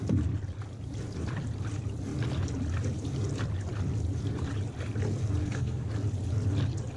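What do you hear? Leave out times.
Water rushing and splashing along the hull of a paddled outrigger canoe, with irregular splashes from paddle strokes over a steady low rumble of water and wind on the microphone.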